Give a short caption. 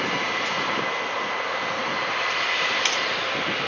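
Combine harvester running while harvesting corn.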